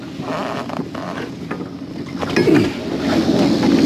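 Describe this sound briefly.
Handling noise on a boat deck while a freshly landed black crappie is picked up.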